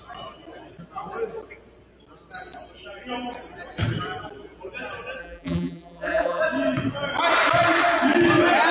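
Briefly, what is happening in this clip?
Basketball bouncing on a hardwood gym floor, with short high sneaker squeaks, echoing in a large hall.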